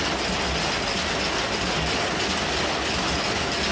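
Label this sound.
loom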